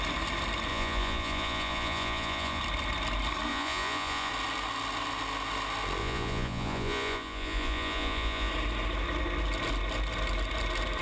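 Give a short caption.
Junior dragster's single-cylinder engine running, heard close from a camera mounted on the car.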